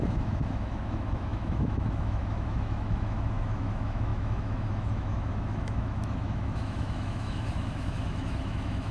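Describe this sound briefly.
SNCF BB 69400-class diesel locomotives passing with the Mauzin track-recording car: a steady low diesel engine drone.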